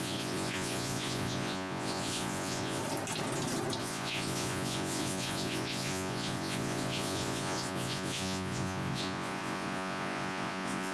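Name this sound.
water tap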